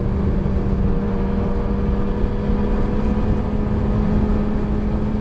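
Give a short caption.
Suzuki GSX-R sportbike's inline-four engine cruising at a steady highway speed, a steady drone heard under even wind and road noise.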